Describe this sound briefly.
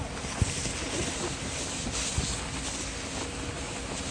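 Footsteps in snow and inflatable snow tubes scraping over the snow as they are dragged by their tow ropes, over steady wind noise on the microphone and faint voices.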